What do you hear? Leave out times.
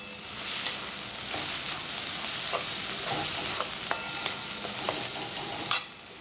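Chopped onions sizzling in oil in a handleless metal kadai as they brown.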